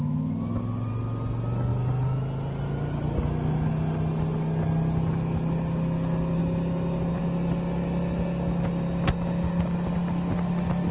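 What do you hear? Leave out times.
Motorboat engine throttling up.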